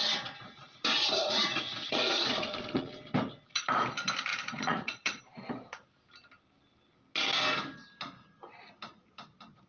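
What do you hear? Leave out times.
Metal ladle scraping a wok and cooked cockles clattering shell on shell into a ceramic bowl, in irregular bursts of clinks and scrapes.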